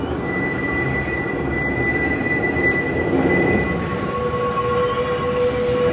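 Former Glenelg H class electric tram 352 running along the track, a rumble that grows louder as it approaches, with a steady thin whine that drops in pitch in two steps.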